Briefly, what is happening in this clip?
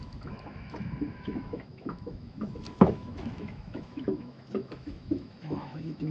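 Scattered knocks and clicks of rod, reel and hull as a hooked barramundi is fought beside a small boat.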